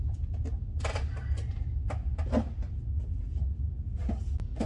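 Scattered clicks and knocks of a power steering hose and tools being handled in an engine bay, the loudest about two and a half seconds in, over a steady low rumble.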